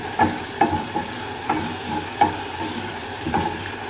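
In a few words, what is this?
stirring pan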